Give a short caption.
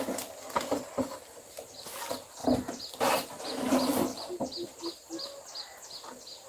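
Corrugated roofing sheets knocking and scraping as they are handled and laid onto a coop frame.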